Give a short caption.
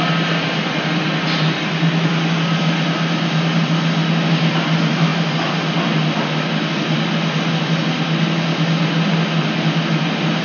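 BN5-12 progressive cavity pump and its drive motor running steadily at about 300 RPM, pumping thick 4000 cSt HiTEC oil, with a constant low hum.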